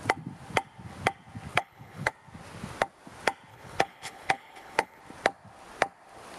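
A wooden stake being hammered into the ground: about a dozen sharp knocks, roughly two a second, each with a short ring. The knocks stop about five and a half seconds in and give way to rustling.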